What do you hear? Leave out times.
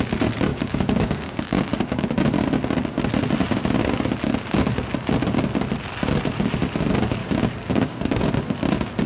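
Ground fireworks barrage of the Kerala vedikkettu kind: an unbroken, rapid-fire stream of firecracker bangs and crackling, loud throughout with no pauses.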